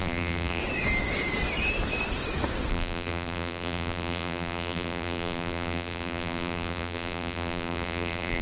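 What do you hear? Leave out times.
Water rushing steadily over a low river weir.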